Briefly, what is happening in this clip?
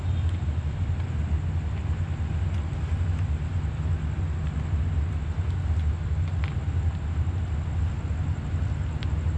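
Steady low engine rumble with a faint, steady high-pitched whine above it.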